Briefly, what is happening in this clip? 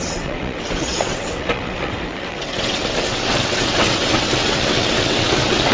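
Diesel-hauled heritage train running along the line, heard from out of a carriage window: wheels clattering over the rails.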